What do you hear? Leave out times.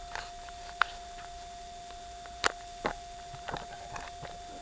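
Handling noise from a camera being picked up and carried: scattered clicks, knocks and rustles.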